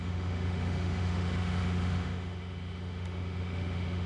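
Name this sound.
chainsaw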